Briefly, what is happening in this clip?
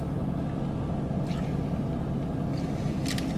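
Close-up eating sounds of a gyro and fries: chewing and biting, with scattered clicks and scrapes, over a steady low hum.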